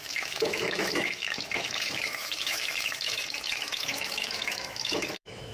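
Marinated chicken pieces sizzling and crackling in hot oil as they deep-fry, stirred and scooped with a slotted metal strainer. The sizzle cuts off abruptly about five seconds in.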